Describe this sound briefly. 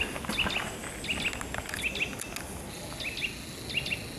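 Small birds chirping: many short, falling chirps repeated throughout, with a few sharp clicks. It opens with a brief low rumble.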